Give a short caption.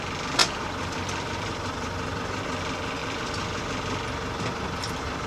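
A trolling boat's engine running steadily at low speed.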